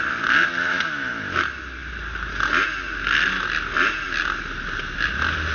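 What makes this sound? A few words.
dirt bike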